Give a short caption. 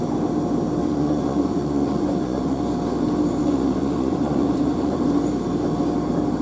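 Steady hum with a faint hiss, as from a running appliance, unchanging throughout.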